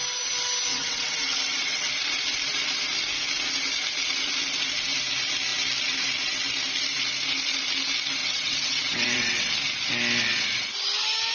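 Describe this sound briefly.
Angle grinder with a thin cut-off disc cutting through flat steel bar. The motor whine shifts in pitch a few times as the disc is pressed into the cut.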